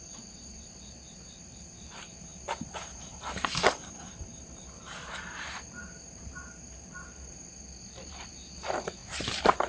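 Paper pages of a stapled instruction manual rustling as they are handled and turned, loudest about three seconds in and again about nine seconds in. Behind it, a steady high chirring of insects.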